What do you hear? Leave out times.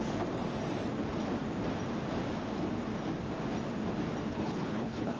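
Automatic die-cutting and stripping machine running with a steady mechanical rumble and clatter.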